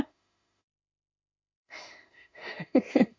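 Short bursts of laughter and breathy sounds over a video call. There are three quick bursts at the start and two more about two and a half seconds in, with dead silence between them.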